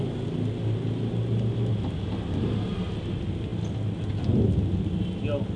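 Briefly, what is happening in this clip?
Beef patties and bacon sizzling on a flat-top griddle, a steady frying hiss with scattered sharp clicks of a metal spatula against the plate.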